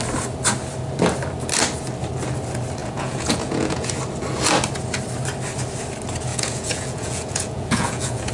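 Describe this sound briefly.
A cardboard box being opened and unpacked by hand, with plastic-bagged parts and paper rustling, crinkling and clicking.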